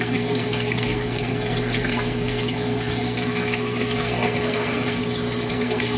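Aquarium pump humming steadily, with faint trickling and dripping water.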